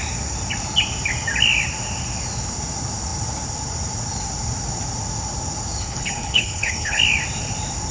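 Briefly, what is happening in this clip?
Steady high-pitched insect chorus.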